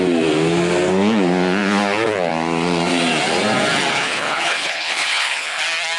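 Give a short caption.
Racing motorcycle engines on a dirt grasstrack, several running together and rising and falling in pitch as they accelerate, shift and back off.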